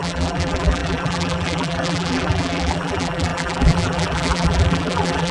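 Steady rushing noise of storm wind and surf from a waterspout at the shoreline, with one brief wind buffet on the microphone about three and a half seconds in.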